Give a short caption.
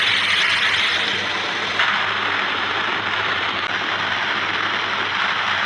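Water gushing from a pipe and splashing into a concrete tank and onto the ground, a steady dense rushing, with heavy rain falling.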